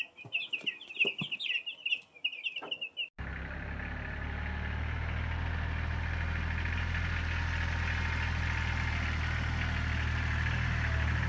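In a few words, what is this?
tractor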